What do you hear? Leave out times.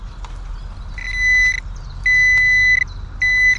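Metal detector giving four steady high beeps of differing length as it is held over a target in a freshly dug hole; the target is a beer bottle cap. A low wind rumble runs underneath.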